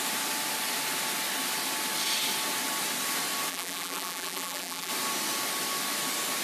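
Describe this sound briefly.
Steady hiss and hum of reef aquarium equipment, the pumps and circulating water.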